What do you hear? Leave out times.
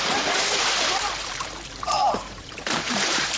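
People splashing and sloshing through water as they scramble to catch someone, in two loud stretches.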